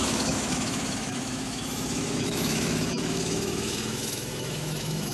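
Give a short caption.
A motor vehicle's engine running.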